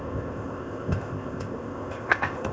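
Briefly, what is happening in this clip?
Wind buffeting the microphone in uneven gusts over the steady hum of a loaded inland cargo ship's engine, with a few light clicks.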